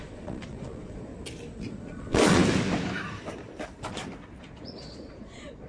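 A paloma, a triangular Mexican firecracker, exploding with one loud, sharp bang about two seconds in, followed by a short echo that dies away over about a second. Faint pops of other fireworks sound in the distance.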